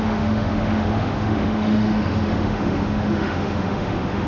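Motorboat engine running at a steady pitch, a constant hum over a rushing wash of noise.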